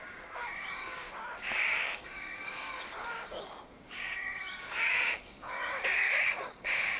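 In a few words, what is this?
rook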